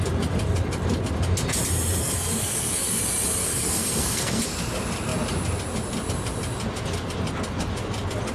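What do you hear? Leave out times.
Electric train running through a railway tunnel: a steady loud rumble and hum with the rapid clatter of wheels on rails.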